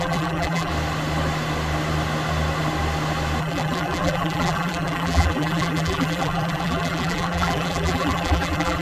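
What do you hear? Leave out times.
Reef aquarium equipment running: a steady machine hum and hiss, with a low, fluttering rumble underneath and a few constant tones.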